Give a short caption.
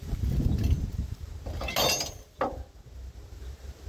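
A steel single-bevel edging tool is scraping and prying loose bark and dirt off a pitch pine log in separate strokes.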